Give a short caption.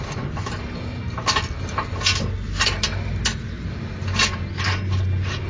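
Ratchet wrench clicking and metal parts clinking as bolts are tightened on a steel tow-hook bracket under an SUV. The clicks come in irregular bunches.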